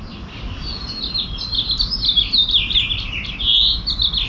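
Songbird singing: a rapid run of short, high chirps, each sweeping downward, beginning about a second in and continuing.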